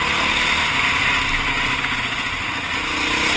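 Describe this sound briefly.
Enduro motorcycle engine running on board as the bike is ridden over a gravel track, its note rising and falling with the throttle over a steady rush of noise.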